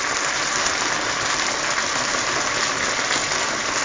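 A wide pan of rice simmering in its broth: a steady crackling sizzle with tiny pops, the last bubbling of the liquid as the rice finishes cooking.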